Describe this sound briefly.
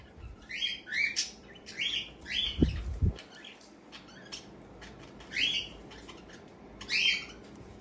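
Cockatiel cracking and husking seeds from its bowl: a run of short, sharp crunchy clicks at irregular intervals.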